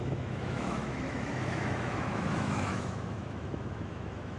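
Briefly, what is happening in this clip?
A TVS scooter's small single-cylinder engine running steadily under way.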